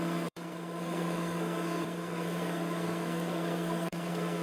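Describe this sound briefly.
A steady hum made of several evenly spaced tones, cutting out for an instant a few times, with a few faint light clicks of the aluminium thermostat housing and its bolts being handled.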